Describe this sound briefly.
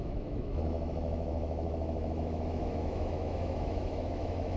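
John Deere 7530 Premium tractor's six-cylinder diesel engine running loud under load, heard close to its exhaust stack while pulling a 3000-gallon tanker of slurry. The engine note dips and climbs again several times.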